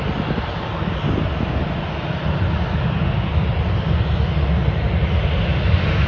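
Boeing 737-800 CFM56 jet engines running: a steady rumble and hiss that grows slowly louder.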